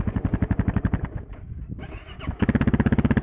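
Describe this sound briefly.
Honda TRX700XX ATV's single-cylinder engine running on a trail, revving up and down as the throttle is worked.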